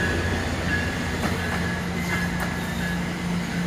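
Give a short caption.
A MARC commuter train hauled by an MP36PH-3C diesel locomotive approaches and rolls past.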